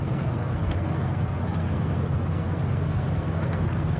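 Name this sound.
boat engine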